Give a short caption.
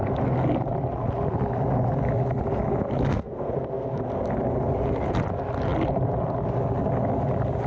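Running dishwasher heard from inside the tub through a waterproof camera housing: a steady low hum from the wash pump under the hiss and splash of spraying water.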